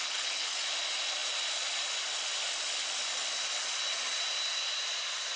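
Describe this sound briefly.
Dual-action orbital sander running steadily against a rusty sheet-metal motorcycle panel, a steady high whine over the sanding noise, scuffing off old paint and rust to prepare the part for paint.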